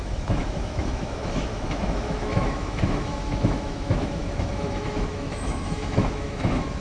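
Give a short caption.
Departing First Capital Connect Class 313 electric multiple unit, its wheels clattering over the station pointwork with short squeals from the flanges coming and going as it curves away.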